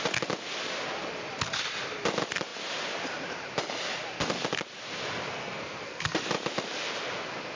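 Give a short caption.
Aerial fireworks shells bursting in a rapid, continuous barrage.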